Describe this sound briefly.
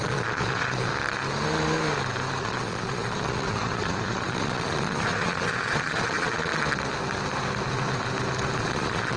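FPV drone's electric motors and propellers whining, their pitch rising and falling with the throttle, over a rush of wind on the onboard camera's microphone.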